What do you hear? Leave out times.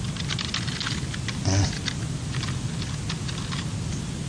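Computer keyboard typing in bursts of rapid keystrokes, with short gaps between the bursts, over a steady low hum.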